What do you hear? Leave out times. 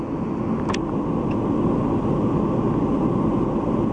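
A creek in flood at about 10,000 cfs, rushing through brown whitewater rapids in a steady, loud wash of water.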